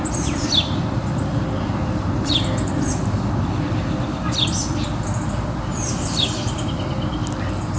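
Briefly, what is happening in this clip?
Birds chirping.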